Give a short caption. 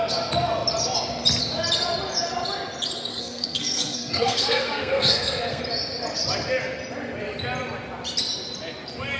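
Basketball being dribbled on a hardwood gym floor, its bounces echoing in a large hall, with players and spectators calling out indistinctly throughout.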